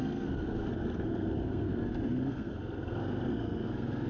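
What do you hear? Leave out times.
Dirt bike engine running under constantly changing throttle, the revs rising and falling again and again, heard from on the bike itself.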